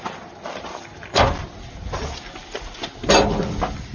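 Knocks and thumps of a person climbing the entry steps into a small travel trailer: a sharp knock about one and a half seconds in, a heavier thump with a low rumble a little after three seconds, and another sharp knock near the end.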